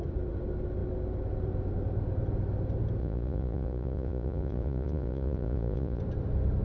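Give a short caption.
MAN Lion's Coach engine and drivetrain running under way with a steady low rumble.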